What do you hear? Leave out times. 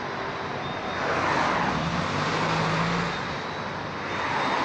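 Road traffic: vehicles passing one after another, each a swell of noise that rises and fades.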